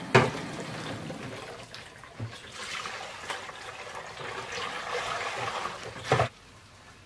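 Kitchen tap running into a stainless-steel sink while an aluminium pot and a pan are rinsed by hand. A loud metal clank comes about half a second in and another just before the water stops, about six and a half seconds in.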